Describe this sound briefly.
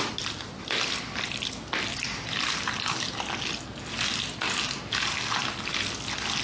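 Potato salad of boiled potatoes, mixed vegetables and mayonnaise being stirred together: irregular wet stirring sounds.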